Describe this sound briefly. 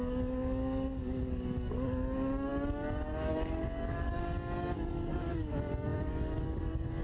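Kawasaki Ninja sport bike's engine under way, its revs climbing and dropping several times with throttle and gear changes, over a steady low rumble of wind on the microphone.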